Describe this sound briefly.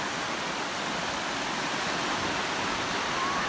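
Small sea waves breaking and washing up a sandy beach: a steady, even rushing hiss.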